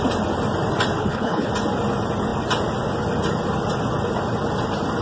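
Wheel loader's engine running steadily, with a few faint knocks.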